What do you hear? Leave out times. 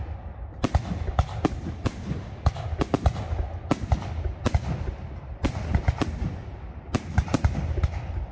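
Aerial fireworks display.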